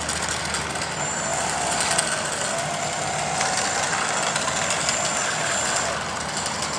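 Electric motor and propeller of a GWS T-6 Texan foam RC plane running as it rolls along the runway for takeoff: a faint high whine over a steady hiss.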